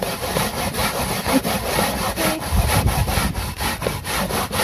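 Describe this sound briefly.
Fresh coconut flesh being grated by hand on a metal box grater into a metal bowl.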